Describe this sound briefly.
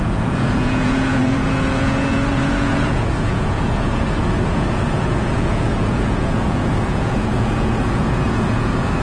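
Nissan GT-R R35's twin-turbo V6 pulling hard at track speed. Its note climbs under acceleration and drops back sharply a few times at gear changes, over constant tyre and wind noise, heard from on board the car.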